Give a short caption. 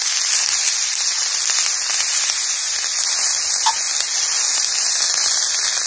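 Food frying in a cast iron skillet: a steady sizzling hiss with scattered small crackles.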